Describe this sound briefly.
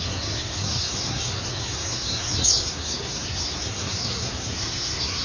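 White-eyes (pleci) twittering: a dense, continuous high chatter of tiny notes.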